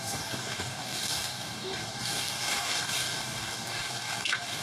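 Steady outdoor background hiss, then a long-tailed macaque's short, sharp high-pitched squeak near the end, the loudest sound.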